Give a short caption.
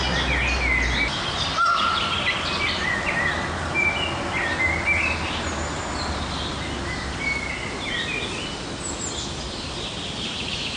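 Several songbirds singing in woodland, with scattered high chirps throughout.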